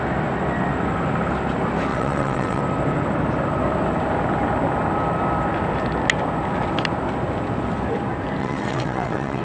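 Steady outdoor background noise with faint distant voices, and a single sharp click about five and a half seconds in.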